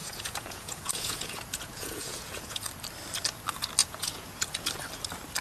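Several people eating fried chicken with their hands: irregular small clicks and smacks of chewing, biting and lips, some of them sharp.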